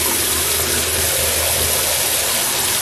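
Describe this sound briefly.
Bathroom sink tap running steadily, water splashing into the basin as an even hiss.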